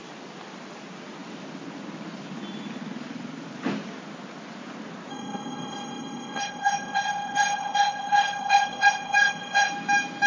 Sound effects > Human sounds and actions
Heladero Santa Cruz Bolivia
Sounds of an ice cream street vendor with his horn. Traffic sounds on the back.